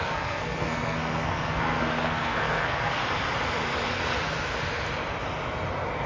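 Diesel engines of a Hitachi excavator and a dump truck working in a sand pit: a steady drone with a low engine hum that is strongest between about a half and two and a half seconds in.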